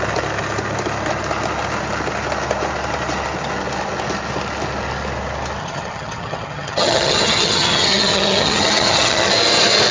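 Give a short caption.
Model train locomotive running: a small electric motor and gearing whining steadily, over a low hum.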